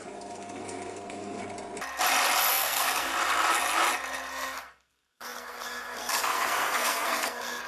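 Bench drill press motor running, growing louder and harsher while the bit cuts into the clamped workpiece, drilling a rivet hole for the handle. The sound cuts off for a moment about five seconds in, then the motor and cutting carry on.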